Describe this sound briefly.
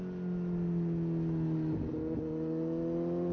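Kawasaki ZX-14R motorcycle's inline-four engine under way.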